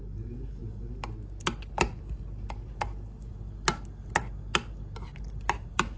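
Metal spoon stirring a thick white mixture in a glass bowl, clinking sharply against the glass about nine times at irregular intervals, starting about half a second in.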